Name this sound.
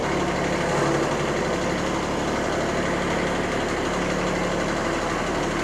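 tractor engine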